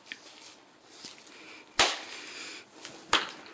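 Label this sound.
knock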